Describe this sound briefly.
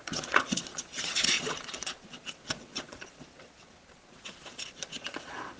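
A nylon cable tie being worked around a telephone cable's sheath on a plastic socket: light rustling and scraping of plastic with scattered small clicks.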